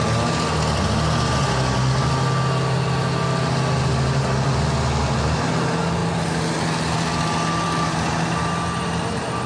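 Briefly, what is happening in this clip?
Vermeer stump grinder running at working speed as its cutter wheel grinds into a tree stump, with a gritty chewing noise over the engine; the engine note dips and recovers several times as the wheel bites.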